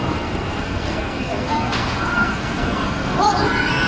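Outdoor theme-park ambience: a steady low rumble with faint voices of people in the distance.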